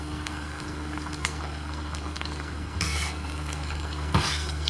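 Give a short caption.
Egg-coated chicken kababs deep-frying in hot oil in a karahi: a steady sizzle.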